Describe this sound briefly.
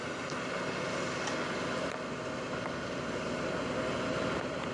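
Semi truck diesel engine idling with a steady deep rumble and drone.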